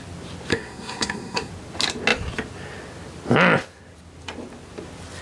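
Light metallic clicks and taps as gloved hands work the cast-iron feed-drive lever and shaft assembly of a milling machine. About three seconds in comes a short, louder vocal sound from the man, like a grunt.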